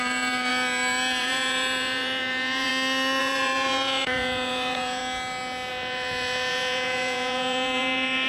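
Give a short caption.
Radio-controlled model jet's engine running in flight: a steady high buzzing tone whose pitch slowly rises and falls with the throttle.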